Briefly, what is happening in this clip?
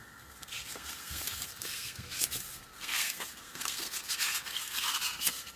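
Paper pages of a handmade journal being turned and handled: a series of rustling swishes.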